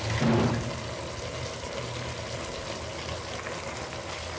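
Tomato masala with soya chunks sizzling faintly and steadily in an aluminium pot, with one brief louder sound about half a second in.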